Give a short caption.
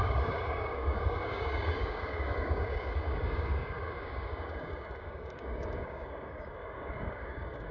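Airbus A319 airliner's CFM56 jet engines on landing: a steady jet rumble and whine through the approach and touchdown.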